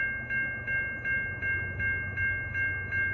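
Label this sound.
crossing bell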